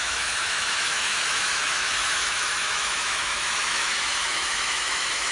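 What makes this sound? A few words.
steam locomotive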